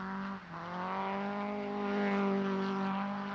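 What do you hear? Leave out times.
Rally car engines running at full throttle as the cars pass, the engine note climbing and falling again and again with each gear change and lift of the throttle.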